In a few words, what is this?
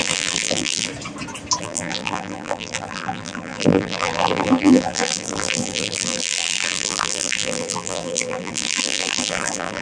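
water splashing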